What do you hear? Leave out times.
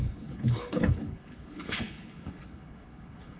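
Irregular knocks, clicks and scraping from hand work on a Club Car golf cart's rear suspension during a bushing and shock replacement.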